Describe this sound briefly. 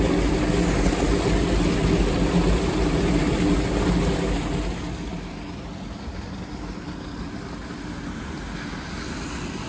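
Floodwater pouring down through a storm drain grate, a loud steady rushing drone with a low hum in it.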